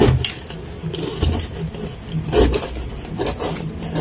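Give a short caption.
Irregular light clicks, knocks and scraping, at an uneven pace with short pauses.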